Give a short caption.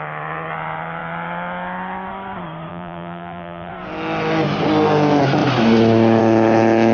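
Rally car engine at high revs under throttle.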